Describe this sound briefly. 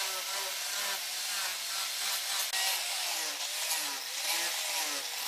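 Electric drill boring through a cleaver's handle scales, running in short stop-and-start bursts.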